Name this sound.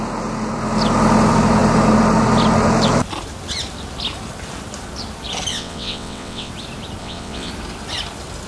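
vehicle engine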